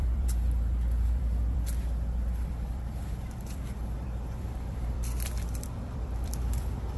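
Steady low rumble from a handheld phone microphone carried outdoors, with a few sharp clicks of handling noise scattered through it.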